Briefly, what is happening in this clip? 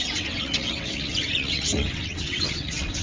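Budgerigars chattering: a continuous stream of quick, scratchy chirps and warbles over a low steady hum.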